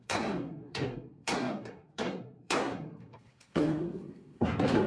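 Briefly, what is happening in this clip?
Hand hammer striking a dull-ended bolt, used as a punch, against the back side of a tailgate to push a dent out.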